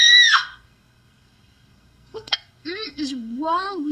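A child's voice lets out a loud, high-pitched squeal lasting about a second. After a short pause come a few short, sliding vocal noises.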